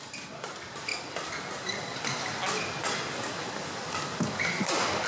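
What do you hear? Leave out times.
Badminton rackets striking a shuttlecock in a fast men's doubles rally.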